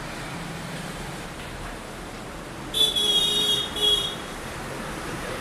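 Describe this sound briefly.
Steady street traffic noise with a low hum.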